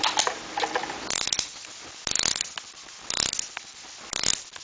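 Stanley STHT68010-8 ratcheting screwdriver's ratchet mechanism clicking as the shaft is turned back and forth: four short runs of rapid clicks about a second apart, after a few light handling clicks at the start.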